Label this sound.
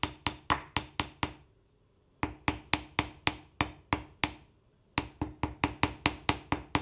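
hammer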